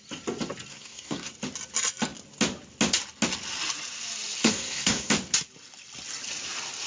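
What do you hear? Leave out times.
A steel shovel scraping and scooping through wet gravel, the stones crunching and clinking in many irregular strokes, as gravel and water are mixed by hand for concrete.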